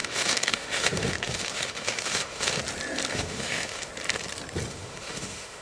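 Plastic sausage package crinkling irregularly as it is squeezed and shaken to empty the cocktail sausages and their juice into a cooking pot, with a few soft knocks among the crackles.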